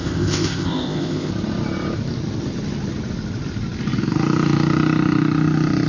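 Motorcycle exhausts running as bikes ride off slowly one after another: a steady low engine note that grows louder from about four seconds in.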